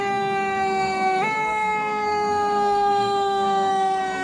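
Fire engine on an emergency run sounding its siren: one loud, continuous pitched blare whose pitch slowly falls, with a sudden small step up about one and a half seconds in.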